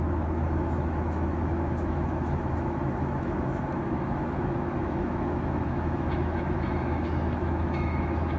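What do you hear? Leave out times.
Steady cabin drone of a Boeing 737-800 in flight, its CFM56 turbofan engines and airflow heard from a seat beside the wing, with a strong low hum underneath.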